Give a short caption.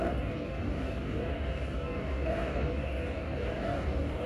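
Interior of a ScotRail Class 334 electric multiple unit running between stations: a steady rumble of wheels on rail with a faint traction-motor whine.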